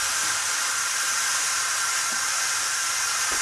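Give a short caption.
Sofrito of peppers, onion and garlic sizzling steadily in hot oil in a pot, with tomato sauce poured over it.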